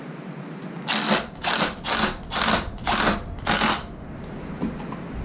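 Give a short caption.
Cordless power driver running in six short bursts, tightening a hose clamp screw to hold a pedal assist sensor at the bottom bracket.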